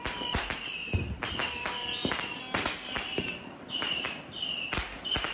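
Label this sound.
firework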